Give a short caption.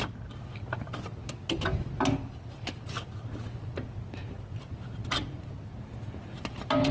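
Scattered small clicks and taps of hands and an oil filter tool working a newly fitted spin-on oil filter snug.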